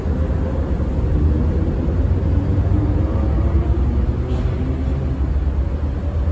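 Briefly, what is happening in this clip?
Steady low rumble of engines idling at the crossing.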